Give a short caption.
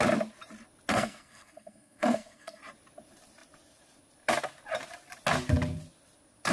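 A blade chopping, heard as irregular sharp knocks: some single, some in quick runs of two or three, with quiet gaps between them. A faint steady high whine runs underneath.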